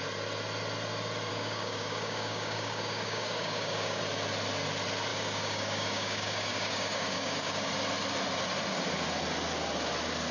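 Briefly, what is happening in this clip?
Valtra T191 tractor's six-cylinder diesel engine running steadily under load while it works a flooded, muddy paddy with a rear rotary tiller.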